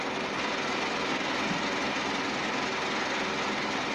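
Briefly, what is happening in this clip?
Small gasoline engine of a portable concrete mixer running steadily at a constant speed.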